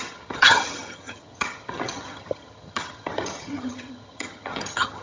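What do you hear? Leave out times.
A dog leaping and twisting about, making a string of short, sharp, irregular noises.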